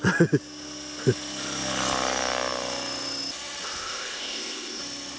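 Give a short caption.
Align T-Rex 600 radio-controlled helicopter flying, its rotor and drive giving a steady whine.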